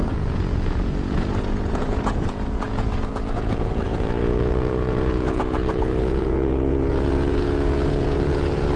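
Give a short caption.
Yamaha NMAX 195cc scooter's single-cylinder engine running at road speed, its pitch rising and falling with the throttle, over heavy wind rumble on the microphone.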